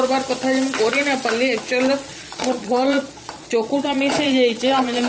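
Chopped onions sizzling in a nonstick frying pan as they are stirred with a wooden spatula, with a voice going on over the frying.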